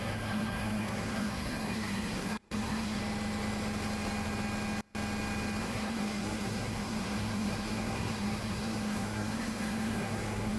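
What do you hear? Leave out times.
Helicopter in flight heard from inside the cabin: the engine and rotor run as a loud, steady drone with a strong low hum.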